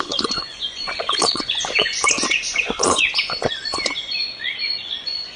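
Water splashing into a small model pond in quick, irregular splashes for about four seconds, with birds chirping steadily in the background.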